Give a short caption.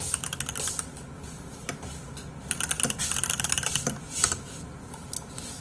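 Computer keyboard typing in quick runs of key clicks.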